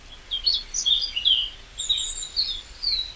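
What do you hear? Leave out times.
Small birds chirping and twittering: quick runs of short, high chirps and slurred notes that come in bursts with brief lulls between them.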